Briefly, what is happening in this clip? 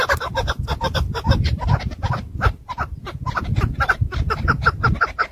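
Chukar partridges calling.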